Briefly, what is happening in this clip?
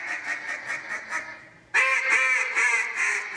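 A hand-blown duck call imitating a mallard hen.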